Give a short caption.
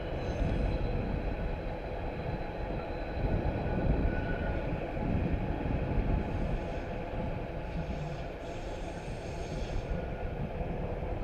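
Intermodal container freight train passing at steady speed: a continuous rumble of wagon wheels on the rails, with a few faint high wheel squeals.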